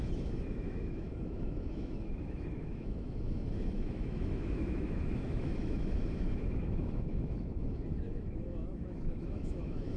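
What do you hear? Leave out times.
Wind buffeting the camera's microphone in paraglider flight: a loud, steady rush with most of its weight low down, and a faint thin high tone that comes and goes.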